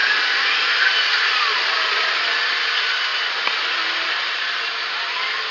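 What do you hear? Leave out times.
Tractor engine running steadily as it pulls a drag-hose slurry injector across grassland, growing louder as it comes close.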